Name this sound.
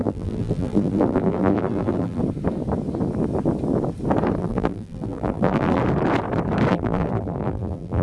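wind noise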